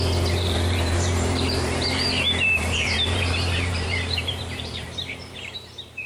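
Many small birds chirping and singing over a low steady hum, the whole fading out gradually toward silence.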